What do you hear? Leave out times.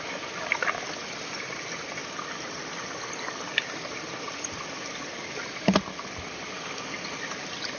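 Shallow water flowing and trickling between rocks in a stone channel, a steady rush, with scattered sharp clicks and knocks.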